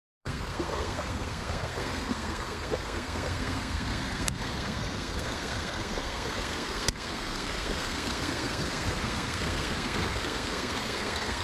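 Shallow creek water rushing over a riffle: a steady wash of running water that starts just under half a second in, with two sharp clicks about four and six and a half seconds in.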